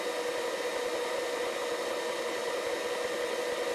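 Helicopter's engine and rotor noise in hover, picked up over the crew intercom: a steady, loud drone with a strong humming tone and hiss.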